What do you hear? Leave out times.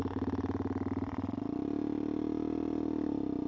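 Off-road motorcycle engine running close by, its revs rising and falling.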